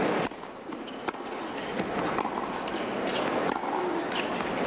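Crowd murmur stops abruptly about half a second in. Then come tennis balls struck by racquets in a rally, sharp pops roughly once a second over quiet stadium air.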